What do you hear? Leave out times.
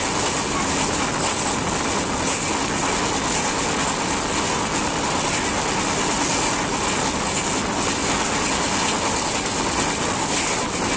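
Passenger express train running at speed, heard at an open coach door: a steady loud roar of steel wheels rolling on the rails over a long bridge.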